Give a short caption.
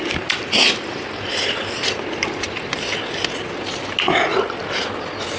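A man eating, with chewing and wet mouth sounds.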